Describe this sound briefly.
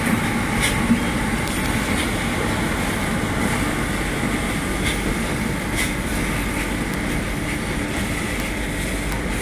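Indian Railways WAG-9 electric locomotive passing slowly.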